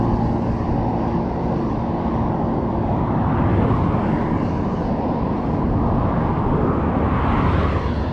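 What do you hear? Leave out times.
Steady rush of highway traffic, cars and vans passing close by in the next lane, heard from a bicycle on the road shoulder with wind noise on the microphone.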